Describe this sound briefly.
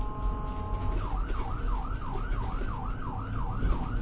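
Ambulance siren changing modes while driving.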